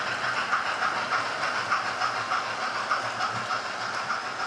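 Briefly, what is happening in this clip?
Model railway trains running on the layout, with a steady whirr of motors and a rapid clicking of wheels over the track.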